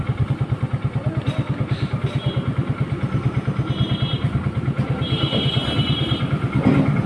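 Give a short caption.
Motorcycle engine idling with a steady rapid low pulse.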